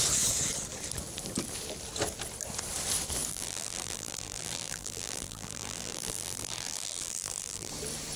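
Light splashing and lapping of river water at the side of a small boat, with scattered sharp clicks and knocks of handling on board.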